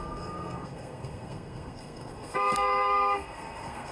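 Car horn sounding one steady blast of just under a second, a little past halfway through, over the low steady rumble of a car driving.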